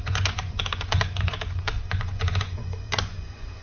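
Computer keyboard typing: a quick run of keystrokes for a shell command, stopping after nearly three seconds, then one last single key press, the Enter key, about three seconds in.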